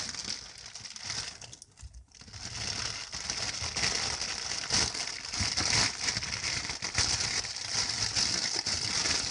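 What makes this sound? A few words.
plastic bag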